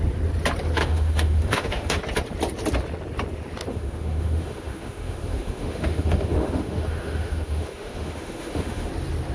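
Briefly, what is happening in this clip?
Wind buffeting the microphone on the open deck of a sportfishing boat, in uneven gusts over the boat's running noise and the sea, with scattered sharp clicks and knocks.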